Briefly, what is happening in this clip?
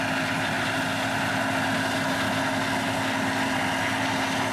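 John Deere 9650 STS combine harvesting corn, with a tractor and grain cart running alongside: a steady drone of diesel engines and threshing machinery.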